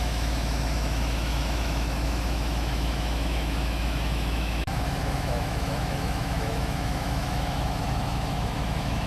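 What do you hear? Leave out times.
Fire ladder truck's diesel engine running with a steady low rumble as the truck moves slowly.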